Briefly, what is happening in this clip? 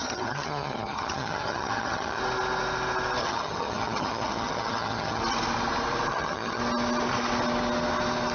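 CNG-powered Autocar ACX garbage truck with a Bridgeport Ranger automated side-loader arm dumping trash carts.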